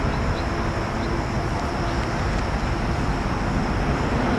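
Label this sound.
outdoor ambience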